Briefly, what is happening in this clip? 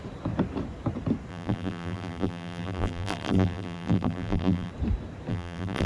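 Pliers twisting a binding wire to hold a scooter headlight in place, with irregular clicks, scrapes and small knocks against the plastic front fairing.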